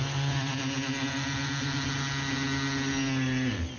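Cordless drill driving a lag bolt through a projector ceiling mount into a ceiling stud, its motor running at a steady pitch for nearly four seconds, then winding down and stopping as the bolt seats, with a short click at the end.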